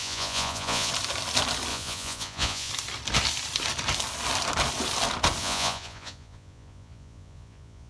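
Thin clear plastic bag crinkling and rustling as it is pressed around and pulled off a man's head over freshly brushed hair. It stops about six seconds in.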